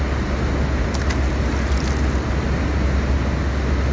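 Steady low outdoor rumble, with a few faint clicks about one to two seconds in.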